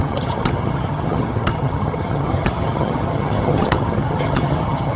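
Basketball dribbled slowly on a hard court: sharp single bounces about once a second, over a steady low hum.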